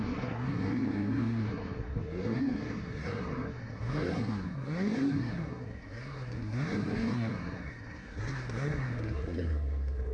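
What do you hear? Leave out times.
Ski-Doo Summit 850 two-stroke snowmobile engine revving in deep powder.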